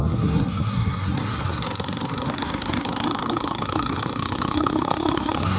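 Motorcycle riding on a rough dirt road: the engine runs steadily under a thick haze of wind and road noise, its note rising slightly before it changes near the end.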